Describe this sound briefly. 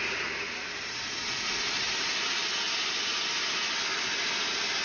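Sawmill bandsaw machinery running with a steady mechanical drone.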